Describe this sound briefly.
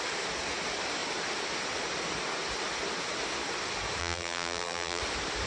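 Steady rushing of a waterfall, an even roar of falling water with no change.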